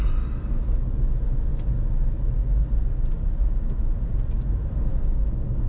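Steady low rumble of engine and tyre noise inside the cabin of a Škoda Octavia driving on a wet road. A short falling vocal sound comes right at the start.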